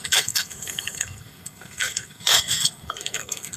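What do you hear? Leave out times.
Hand pruning shears snipping small durian branches: a few short, sharp clicks at uneven intervals.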